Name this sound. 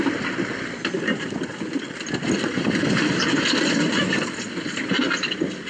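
dump truck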